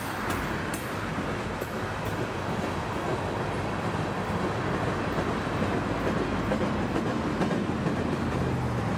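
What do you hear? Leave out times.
Norfolk Southern freight train's cars rolling past close by: a steady rumble of steel wheels on the rails.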